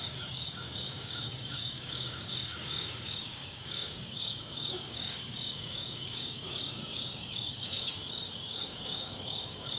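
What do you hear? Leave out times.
Evening chorus of crickets and other insects: a steady high-pitched drone with a regular pulsing chirp running through it.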